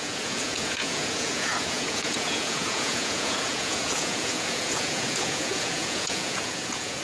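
A person eating by hand from a bowl: a few short, sharp clicks and mouth smacks over a steady rushing background noise.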